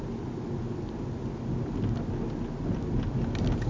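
Steady low rumble of road and engine noise inside a moving car's cabin, with a few faint clicks near the end.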